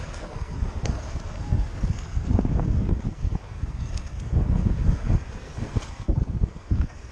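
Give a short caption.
Wind gusting on the microphone in an uneven low rumble, the loudest sound, over a sea kayak being paddled through the water, with the paddle dipping and water washing along the hull.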